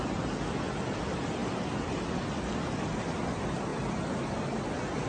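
Fast, muddy floodwater rushing through a street in a steady, unbroken rush of noise.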